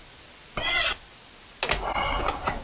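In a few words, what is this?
laptop keyboard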